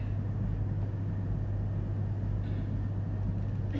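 Steady low hum with an even hiss: the background noise of the recording, with no speech.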